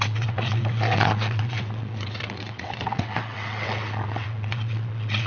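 Paper pages of a paperback book being turned by hand: rustling and sliding paper with a few light taps.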